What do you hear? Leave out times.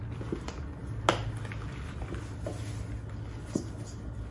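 A utensil mixing seasonings into dry plantain fufu flour in a pan: scattered light taps, clicks and scrapes, over a faint low hum.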